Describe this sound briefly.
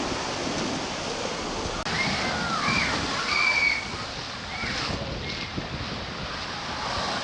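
Shallow ocean surf washing and foaming around the wader and the camera at the waterline: a steady rush of water.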